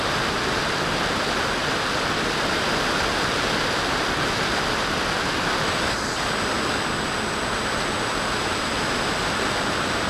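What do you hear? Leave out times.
Onboard audio from a Bixler 2 foam RC plane in flight: a loud, steady rush of wind over the camera microphone together with its Turnigy D2826 brushless pusher motor and 8x5 propeller running steadily. A faint, steady high whine sits above the rush.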